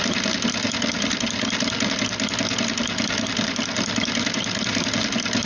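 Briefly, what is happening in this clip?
Industrial single-needle sewing machine with a ruffler attachment running steadily, stitching and pleating fabric, with a fast, even, rhythmic clatter.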